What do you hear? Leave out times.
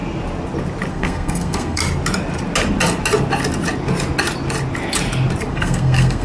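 Scattered clinks and scrapes of a utensil against a metal saucepan as cocoa powder is added to custard mixture.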